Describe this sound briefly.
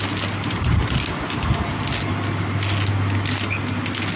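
Plastic 3x3 speedcube being turned by hand a few moves at a time: scattered clicks and clacks of the layers in short clusters, with a few dull thumps, over a steady low hum.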